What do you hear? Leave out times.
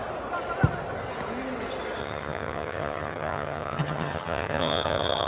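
Volleyball rally: a few sharp slaps of hands and arms on the ball.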